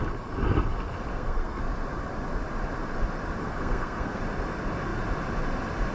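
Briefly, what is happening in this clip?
Heavy surf: large waves breaking and washing in, with wind noise on the microphone.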